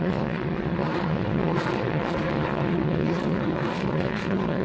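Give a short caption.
F/A-18 jet fighter's engines during a display flight: loud jet noise sweeping in pitch as the jet passes.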